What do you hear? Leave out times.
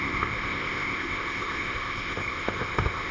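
Bombardier snowcat's diesel engine running steadily with its tracks clattering, heard from the open passenger deck right behind the cab; a thin whine drifts slowly up and down in pitch over the engine noise.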